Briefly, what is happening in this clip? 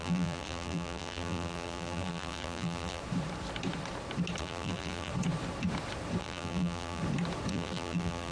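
3D-printed peristaltic pump running quietly, squeezing surgical tubing as its rollers turn.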